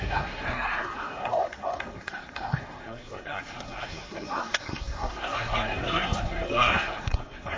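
Raised voices shouting across a grass football pitch during open play, in two spells: at the start and again in the second half, with a few short knocks of the ball being kicked in between.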